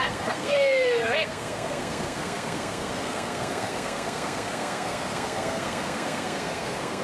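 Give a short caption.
Steady wash of ocean surf on a beach.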